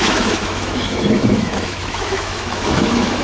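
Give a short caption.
Sea water washing and trickling against a rocky shore in uneven surges.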